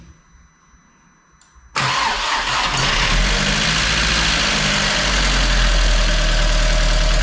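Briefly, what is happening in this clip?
Rebuilt VW 1.8T turbocharged four-cylinder engine starting on its first run after the rebuild: a few faint clicks.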